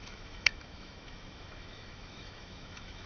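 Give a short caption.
Kayak paddling through choppy water.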